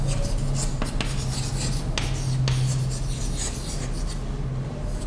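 Chalk writing on a blackboard: a string of short taps and scratches from the chalk tip as letters are written.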